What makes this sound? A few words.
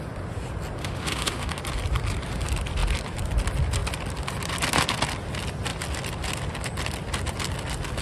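plastic bag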